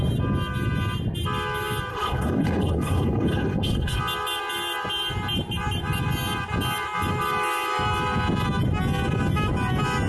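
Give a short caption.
Many car horns honking at once from a procession of passing cars: long, overlapping horn blasts, held steadily throughout, over the low rumble of the traffic.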